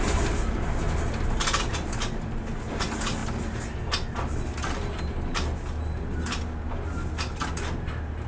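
Steady low hum of a ship-to-shore container crane's machinery, heard from the operator's cab as the spreader lowers a container into the ship's hold, with scattered sharp clicks throughout.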